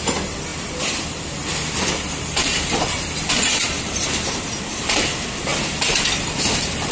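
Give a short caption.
Passenger train coaches running past, their wheels clicking over rail joints in a fast, irregular rattle over a steady low hum.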